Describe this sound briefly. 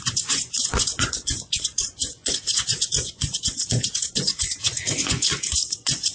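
Back end of a wooden rolling pin pounding a warm sesame-and-jaggery mixture in a steel bowl, pressing it into tilkut.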